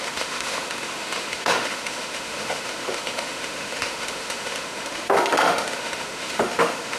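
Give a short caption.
Turkey and oil sizzling in a stainless steel pan, fading steadily as the meat is scraped out with a wooden spoon.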